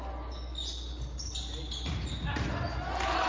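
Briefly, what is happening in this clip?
Volleyball rally in a gymnasium.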